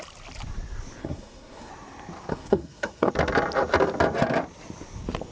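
Gear being handled in a plastic fishing kayak: several sharp knocks against the hull, with a stretch of rustling and scraping in the middle.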